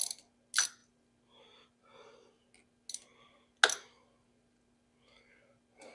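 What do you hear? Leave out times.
Ratchet wrench clicking as it tightens a hose clamp on a coolant hose.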